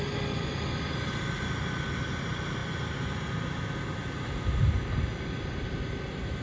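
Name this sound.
farm machine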